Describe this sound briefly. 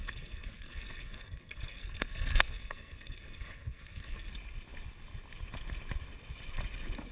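Kona Supreme Operator downhill mountain bike ridden fast down a dirt trail: tyres rolling over dirt and stones, with wind buffeting the camera's microphone as a steady rumble. Sharp knocks and rattles from the bike over bumps and landings come now and then.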